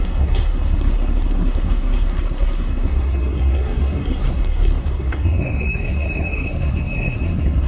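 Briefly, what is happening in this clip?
Volvo B7TL double-decker bus's D7C six-cylinder diesel heard from inside the lower deck while driving: a continuous low engine drone and ride rumble.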